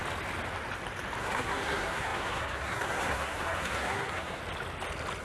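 Small waves washing and lapping onto the sandy, stony river shore in a steady swish with faint splashes, as the water drawn out by a passing lake freighter surges back in.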